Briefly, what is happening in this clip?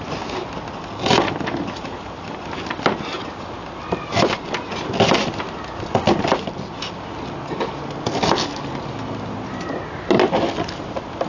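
Knife chopping an onion on a thin plastic cutting board.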